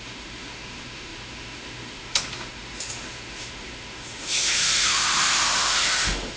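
Kitchen sink tap running for about two seconds near the end, after a couple of light clicks.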